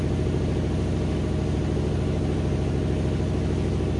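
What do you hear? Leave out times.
GE GTW720BSN0WS top-load washer spinning in the last minutes of its cycle: an even, steady hum of the motor and drum at one speed.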